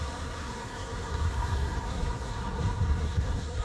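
A steady buzzing hum made of several even tones, over a low, uneven rumble that grows stronger after about a second and a half.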